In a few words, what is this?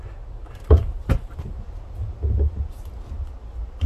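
handling noise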